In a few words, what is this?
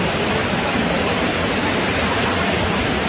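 floodwater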